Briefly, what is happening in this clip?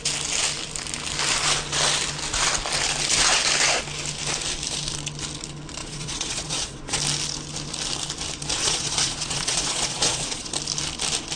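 Small clear plastic bags of diamond painting drills crinkling continuously and unevenly as they are picked up, handled and sorted by hand, with a faint steady low hum underneath.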